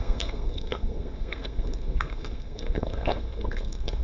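Close-up chewing and mouth sounds of people eating spaghetti and chicken cutlets, with scattered light clicks of metal forks against the serving dish.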